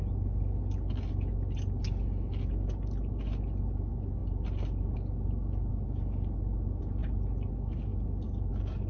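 A person chewing a mouthful of acai bowl, with many small irregular crunches, over a steady low hum.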